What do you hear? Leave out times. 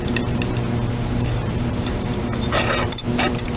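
Hands handling a fishing rod and monofilament line while threading the line through the rod's guides, giving scratchy rustling in several short spells, over a steady low hum.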